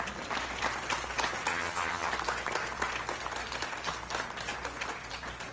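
Audience applauding: many hands clapping at once, easing off near the end.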